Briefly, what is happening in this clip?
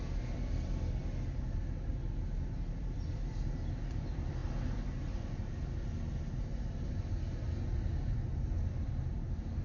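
Steady low rumble of a Mercedes-Benz car driving slowly, with engine and tyre noise heard from inside the cabin.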